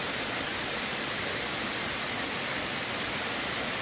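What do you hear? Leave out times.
Stream water rushing over rocks.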